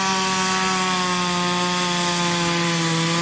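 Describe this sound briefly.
Chainsaw running at high revs while cutting storm-felled branches.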